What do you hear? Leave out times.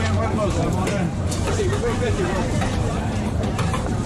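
Knife slicing grilled beef and sausages on a wooden cutting board, the blade tapping on the board now and then, under steady chatter of nearby voices.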